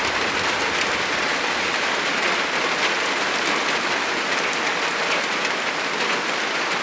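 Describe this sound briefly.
Heavy rain falling steadily on a roof and the surrounding trees, an even hiss throughout.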